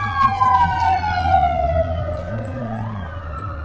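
Emergency-vehicle siren wailing: its pitch falls slowly, then starts climbing again about two and a half seconds in. A steady low hum runs underneath.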